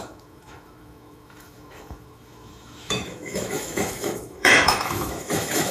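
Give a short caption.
Wire whisk beating cake batter in a glass mixing bowl, the wires clicking against the glass.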